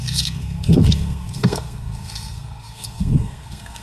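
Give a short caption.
Corn leaves and husks rustling and crackling as someone moves through the cornstalks, with a few sharper snaps.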